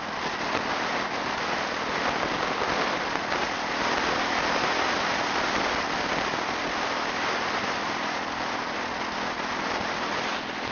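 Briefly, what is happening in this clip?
Suzuki DR350SE single-cylinder dual-sport motorcycle engine running steadily at cruising speed, under heavy wind rush over the bike-mounted camera.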